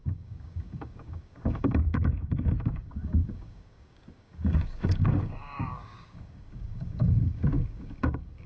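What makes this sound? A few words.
kayak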